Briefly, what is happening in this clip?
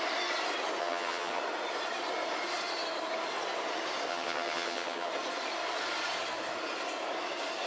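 Steel wheels of a passing trailer-on-flatcar intermodal freight train rolling on the rails, giving a steady, continuous rolling noise as the trailer-loaded flatcars go by.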